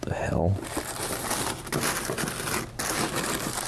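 Tissue paper crinkling and rustling as hands pull it back inside a cardboard shoebox, with a few sharp crackles around two seconds in and a short lull near three seconds. A man says "No" about half a second in.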